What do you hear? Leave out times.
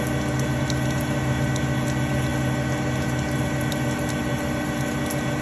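Metal lathe running steadily while a diamond burnishing tool rides along a turning steel bar with coolant streaming onto it: a constant machine hum with several steady tones, and the coolant splashing and pattering over it.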